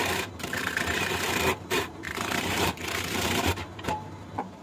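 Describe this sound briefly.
Wood lathe spinning a large jackfruit log while a hand-held turning gouge cuts into it: a dense, rough scraping over the steady hum of the lathe motor.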